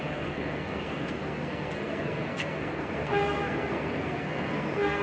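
Steady open-air stadium background noise during a running race, with two short horn toots, a brief one about three seconds in and a slightly longer, louder one near the end.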